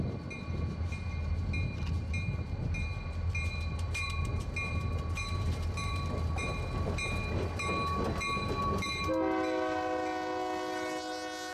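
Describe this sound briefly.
EMD SD40-2 diesel locomotive going by with its engine rumbling and a bell ringing in a steady rhythm.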